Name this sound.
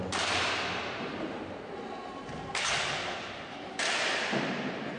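rifle drill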